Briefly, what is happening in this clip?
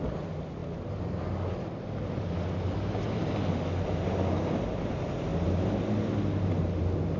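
Outboard motors of passing center-console boats running through choppy water, with waves and wind noise on the microphone.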